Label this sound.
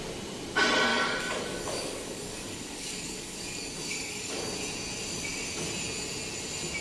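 factory machinery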